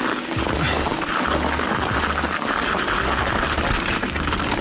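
Mountain bike riding down a rough trail: tyre noise with a constant clatter of chain and frame rattling over bumps, and wind buffeting the microphone in uneven gusts.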